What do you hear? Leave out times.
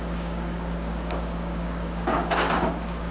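A steady low hum with scattered light clicks and knocks.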